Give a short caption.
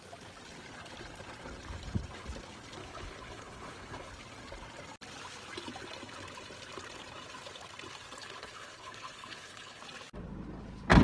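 Water pouring steadily into drinking-water containers.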